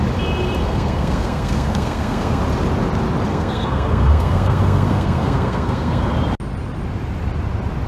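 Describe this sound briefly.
City street traffic: a steady rumble of car and truck engines and tyres passing.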